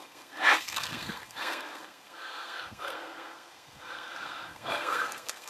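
A man's heavy, strained breathing close to the microphone while he exerts himself, in short puffs about every half second to second. A louder, sharper puff comes about half a second in.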